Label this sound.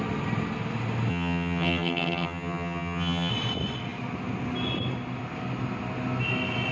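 vehicle horn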